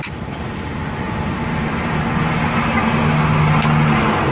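A single sharp click about a quarter second in as the in-cab touchscreen's confirm button is tapped, over a low steady hum that grows louder past the middle and eases off near the end.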